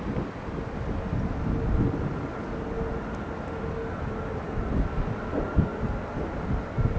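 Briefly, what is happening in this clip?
Airbus A320neo's CFM LEAP-1A turbofan engines running at taxi power, a steady whine with a fainter higher tone. An uneven low rumble of wind on the microphone surges now and then.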